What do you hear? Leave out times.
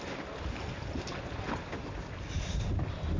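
Wind buffeting the microphone over choppy water, with waves splashing around the dinghy hulls.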